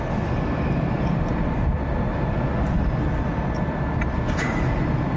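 Steady rumbling machinery din of a large workshop, with a faint whine held through it. A couple of faint metal clicks come about two-thirds of the way in, from a hand tool on the pump parts.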